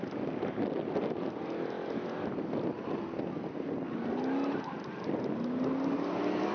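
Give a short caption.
Two drift cars, Nissan 240SX chassis, sliding in tandem: engines revving up and down hard over the rushing of sliding tyres.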